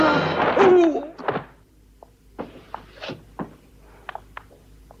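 A short hooting call with a falling pitch as the score ends, followed by scattered light knocks and clicks.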